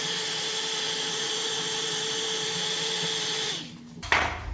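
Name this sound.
power tool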